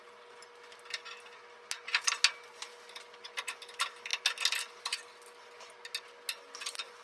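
Steel scribe scraping and clicking against the edge of a flat washer and a steel flat bar as it scores a corner-radius line, with small metal clinks from the clamped vise grips and washer. Short irregular scratches and ticks, over a faint steady hum.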